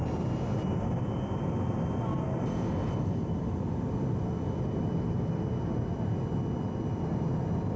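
Steady cabin noise inside a McDonnell Douglas MD-83 airliner on approach: the rush of airflow and the run of its rear-mounted Pratt & Whitney JT8D turbofans, with a faint high whine that rises slightly in pitch over the first couple of seconds.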